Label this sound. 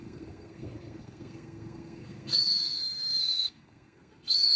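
whistle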